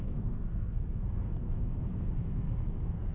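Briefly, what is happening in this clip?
Car driving along: a steady low rumble of road and engine noise.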